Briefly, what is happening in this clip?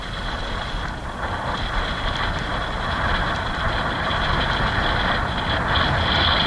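Bicycle coasting downhill over a track of perforated concrete slabs: steady tyre and wind noise with a high hum, growing louder as it picks up speed.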